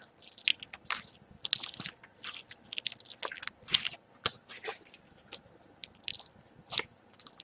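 Blue slime being kneaded and squeezed in both hands: faint, irregular wet clicks and crackles, many small ones close together.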